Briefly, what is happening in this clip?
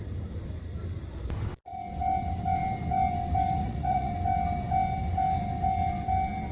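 Rumble of a train on the rails.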